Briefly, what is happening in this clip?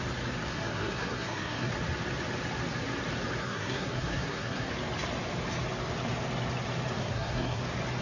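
Water pouring and splashing from a spray pipe into a live lobster tank, a steady rushing over a low steady hum.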